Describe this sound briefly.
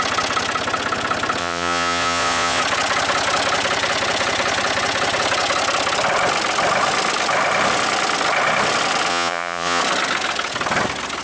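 1966 Ford 4000 tractor's three-cylinder engine running at idle after a cold start, with a knocking clatter.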